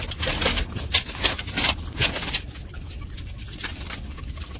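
Small children's scissors snipping through paper in quick short cuts, closely spaced over the first couple of seconds, then fewer and fainter.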